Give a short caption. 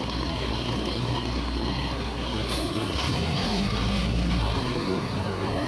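Diesel engine of a Mercedes-Benz intercity coach running as the bus pulls past close by.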